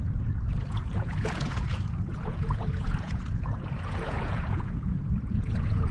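Wind rumbling on the microphone, with small waves lapping at the lake shore and faint scattered clicks.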